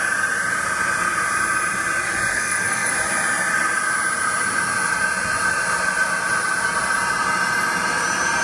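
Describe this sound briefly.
SWB Mamba model jet turbine running on the ground in a BVM F-16 model: a loud steady jet hiss and whine.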